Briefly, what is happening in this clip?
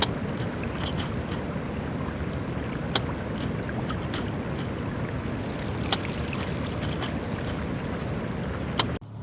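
Steady outdoor hiss of water and wind with scattered small clicks.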